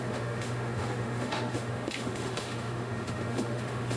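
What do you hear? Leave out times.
Window-type air conditioner running, its compressor and fan motor giving a steady low hum with a few steady higher tones, and scattered light clicks and clinks over it.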